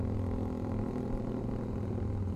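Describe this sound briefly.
Motorcycle engine running steadily under light throttle while cruising at about 40 km/h, heard from the rider's own bike, most likely a Honda CB150R.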